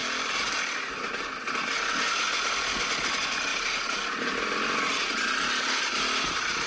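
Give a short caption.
Dirt bike engine running under way.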